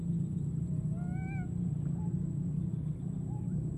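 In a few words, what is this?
monkey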